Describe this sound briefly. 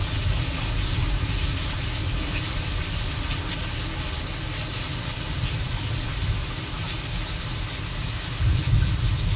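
Simulated thunderstorm: a steady hiss of rain over a low, shifting rumble.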